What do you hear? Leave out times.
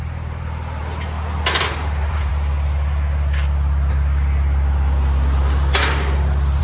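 Chevy Impala's 3.6L V6 idling through a dual exhaust with Flowmaster Super 10 mufflers and the center resonator deleted, a steady low drone.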